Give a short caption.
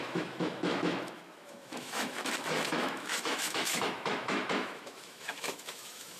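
Dry thatching reed rustling and clicking in short bursts as the stalks are handled and stitched down with wire.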